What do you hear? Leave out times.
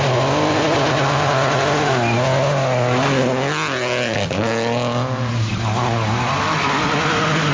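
Rally cars at full speed on a gravel stage, engines revving hard and dropping in pitch at gear changes and braking, again and again, with gravel spraying from the tyres.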